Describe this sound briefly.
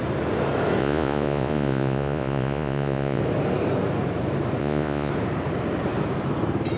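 Motorbike traffic heard from a moving scooter.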